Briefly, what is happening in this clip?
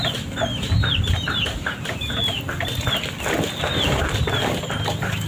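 A bird chirping in the background.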